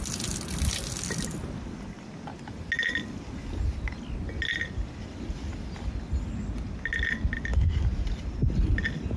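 Several short, ringing clinks of metal against a cast-iron teapot as the pot and its metal mesh infuser are handled and set in place, over a low rumble.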